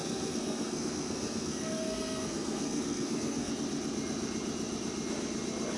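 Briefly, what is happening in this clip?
Meitetsu 6500 series electric train standing at an underground platform: a loud steady mechanical drone with a fast, even pulsing.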